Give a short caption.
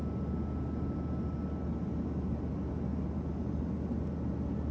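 Steady low drone inside the cabin of a Boeing 737-900ER in cruise flight, from its CFM56-7B engines and the airflow, heard from a seat over the wing.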